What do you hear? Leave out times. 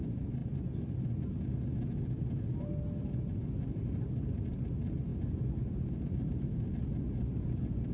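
Steady roar of an Airbus A330-300's engines and airflow heard inside the passenger cabin during the descent, a low, even rumble that does not change.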